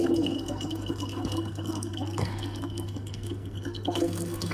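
A thin stream of tap water running from a kitchen faucet into the open neck of an empty plastic water jug, trickling and splashing steadily.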